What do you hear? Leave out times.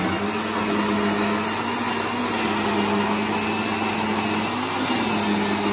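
Electric blender running, blending herb leaves with water.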